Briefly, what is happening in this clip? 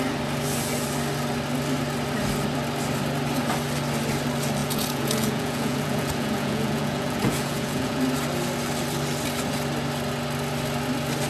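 Sponge scourer ultrasonic welding and cutting machine running: a steady mechanical hum with a few scattered faint clicks.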